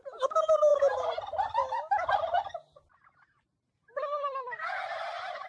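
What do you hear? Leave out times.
Turkeys gobbling in repeated bursts of fast, falling, quavering calls.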